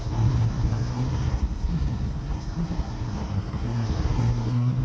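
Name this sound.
traffic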